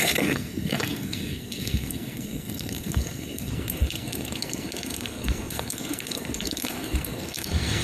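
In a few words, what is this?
ladle stirring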